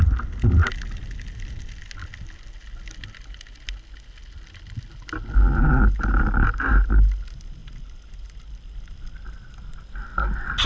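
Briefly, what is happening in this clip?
Underwater ambience heard from below the surface: a steady water hiss and low rumble.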